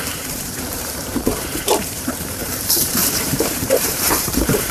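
E-mountain bike tyres rolling faintly over a leaf-covered dirt trail, with a light rustle and a few sharp clicks and knocks from the bike.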